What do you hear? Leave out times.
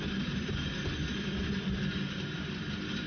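Tram car running along street rails: a steady rumble and rattle of wheels on track.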